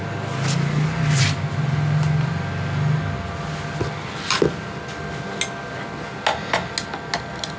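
Scattered light clicks and knocks of metal parts being handled on an old hand-crank sewing machine, the loudest a sharp knock with a short ring a little before four and a half seconds in, followed by a run of smaller clicks. A low steady hum in the background stops about two and a half seconds in.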